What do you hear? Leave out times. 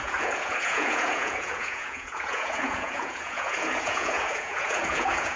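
Water sloshing and splashing around a person's legs as they wade through a flooded mine tunnel, swelling and dipping with each stride.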